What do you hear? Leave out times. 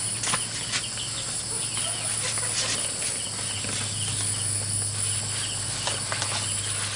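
Insects shrilling steadily in high continuous tones, one of them chirping in quick, even pulses, over scattered light clicks and taps.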